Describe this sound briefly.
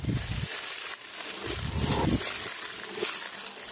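Clear plastic bag crinkling as hands wrap a wristwatch in it.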